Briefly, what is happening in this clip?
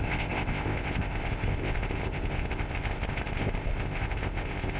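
Honda Gold Wing motorcycle and its trailer cruising at road speed, heard from the trailer: steady wind and road noise with the engine running beneath it.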